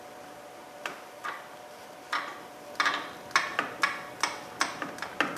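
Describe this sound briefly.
Ratchet with an 8mm socket clicking as it tightens a hose clamp on the coolant reservoir hose.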